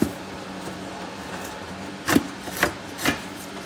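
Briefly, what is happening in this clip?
Scattered clicks, knocks and rubbing of hands working metal parts and tools in a car's engine bay.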